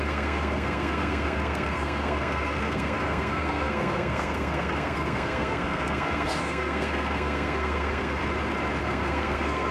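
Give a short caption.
Cabin running noise of a Keisei 3700 series electric commuter train at steady speed: an even rumble of wheels on rail with a steady high hum over it.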